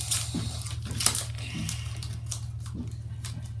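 Foil Pokémon booster pack wrapper crinkling and rustling as it is handled, with scattered light clicks and taps, over a steady low hum.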